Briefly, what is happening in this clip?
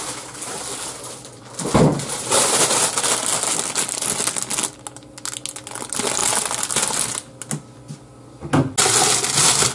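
Plastic packaging crinkling and rustling in long stretches.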